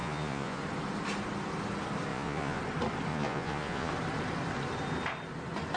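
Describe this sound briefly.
Steady rushing roar of commercial kitchen equipment under large aluminium stockpots, with a low hum.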